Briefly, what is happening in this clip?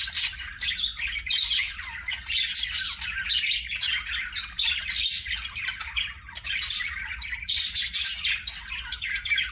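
Budgerigars chattering: a continuous warble of rapid, high chirps and squawks.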